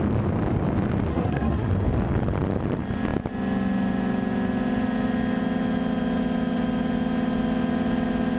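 Rushing noise for about four seconds, then a click, then the steady multi-tone whine of a quadcopter drone's motors and propellers holding a slow glide.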